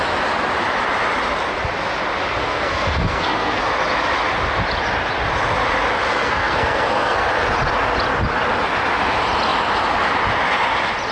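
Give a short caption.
Boeing 747-8F freighter's four GEnx turbofan engines at high power during its take-off roll toward the listener.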